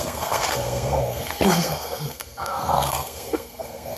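Dogs play-wrestling, growling low twice, about half a second in and again near three seconds, with a short sharp sound between the growls.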